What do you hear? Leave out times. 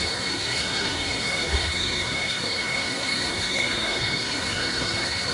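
Jet airliner's engines running at high power: a steady roar with a high whine held throughout.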